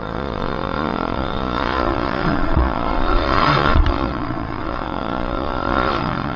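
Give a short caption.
Dirt bike engine under riding load, its pitch rising and falling again and again as the throttle opens and shuts through turns. A few sharp knocks sound as the bike hits bumps on the rough track.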